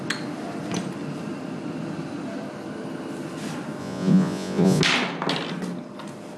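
Handling noise of a paper template being set and pressed onto a wooden handrail: faint paper rustling and light taps, with a cluster of louder handling sounds and one sharp knock about five seconds in.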